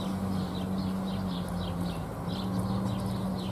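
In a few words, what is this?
animal calls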